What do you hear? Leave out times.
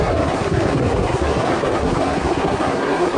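Steady rushing noise with uneven low gusts, like moving air buffeting the microphone.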